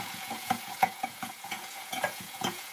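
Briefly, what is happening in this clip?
Chopped onion and tomato sizzling in hot oil in a metal pot, stirred with a metal spoon that scrapes and knocks against the pot at irregular moments.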